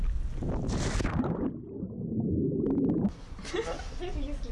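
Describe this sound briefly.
A person jumping into a swimming pool.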